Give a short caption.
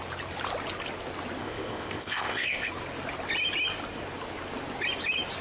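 Small birds calling in short chirping phrases, about four spaced bursts, over a faint steady hiss of river ambience.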